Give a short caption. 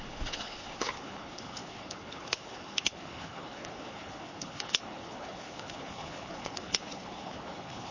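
Wood campfire crackling, with scattered sharp pops over a steady hiss.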